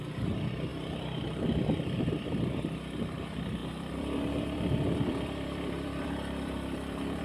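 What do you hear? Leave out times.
Small motorcycle engine running as it rides over a rough dirt track.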